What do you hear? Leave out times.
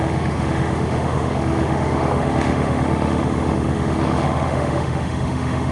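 North American Harvard trainer's nine-cylinder Pratt & Whitney R-1340 Wasp radial engine running at low power with the propeller turning as the aircraft taxis slowly. The engine note is steady and evenly pulsing throughout.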